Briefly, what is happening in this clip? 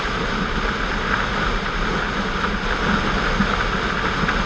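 Motorcycle engine running at a steady cruising speed with wind rushing over the camera's microphone, a continuous loud drone that barely changes.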